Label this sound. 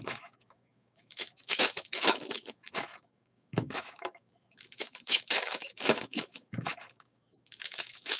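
card pack wrapper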